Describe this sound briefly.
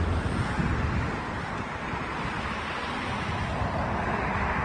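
Road traffic on a nearby street: a steady wash of tyre and engine noise, with passing cars swelling and fading now and then.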